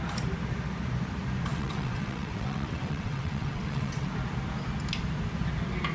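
Steady low mechanical hum with a few light clicks as a muffler pipe and MIG welding gun are handled; no welding is heard.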